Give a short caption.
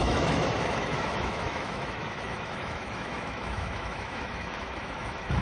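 JR Tokai 313 series electric train running away from the platform, its rumble fading steadily as the rear car passes and the train draws off into the distance.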